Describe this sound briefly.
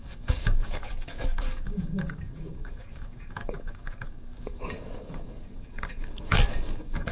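Small clicks and scrapes of fingers and a tool working at a stubborn retaining clip on a graphics card's circuit board.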